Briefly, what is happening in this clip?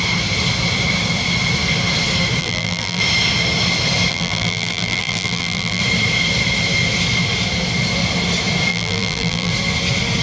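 US Air Force Thunderbirds F-16 Fighting Falcon jets flying overhead.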